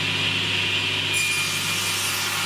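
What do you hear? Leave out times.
Table saw with its blade tilted to 20 degrees ripping a bevel along the edge of a wooden strip, the blade's whine steady through the cut.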